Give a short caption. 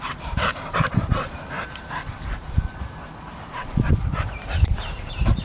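Cattle dog panting with its mouth open, in quick short breaths.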